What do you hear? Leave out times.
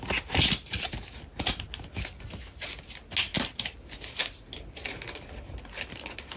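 Hands handling a makeup palette and its cardboard packaging: irregular clicks, taps and light rustling.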